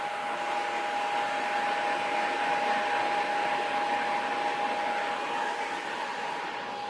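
Sunnen HBS-2100 cylinder head resurfacer running, a steady machine whir with a constant high whine on top, set up to mill flat a warped cast iron 6.7L Cummins head.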